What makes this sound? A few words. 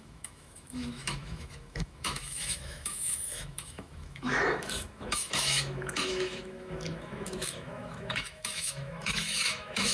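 chopsticks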